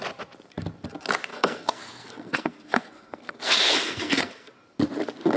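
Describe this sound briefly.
A cardboard shipping case being opened and lifted away by hand, with a busy run of cardboard scraping, rustling and crackling and short knocks as the boxes inside are handled.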